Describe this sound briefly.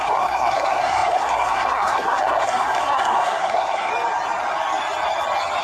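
A large crowd cheering and shouting, many voices overlapping at a steady level.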